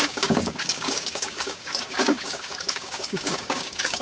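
Piglets feeding from a shallow pan of wet mash: a busy run of quick smacking, chomping chews, with a few short grunts, one about half a second in and one a little after two seconds.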